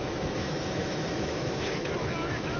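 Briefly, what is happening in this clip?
Boeing 737 jet engines heard from inside the cabin, a steady engine noise with a high whine that grows gradually louder as the airliner powers up for its take-off roll.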